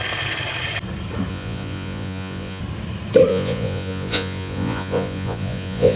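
Potatoes frying in hot oil: a steady sizzle that drops to a quieter sizzle about half a second in. Over it a perforated metal spoon clanks and taps against aluminium pots as the fried potatoes are lifted out, the loudest clank about three seconds in, followed by several lighter taps.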